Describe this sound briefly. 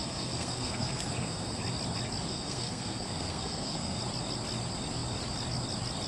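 Insects chirring steadily and high, with scattered sharp knocks and taps at irregular intervals.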